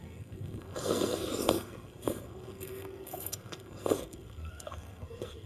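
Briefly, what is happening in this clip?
Close-miked eating of soto: noodles and broth slurped from a metal spoon, with several sharp clinks of the spoon against the ceramic bowl.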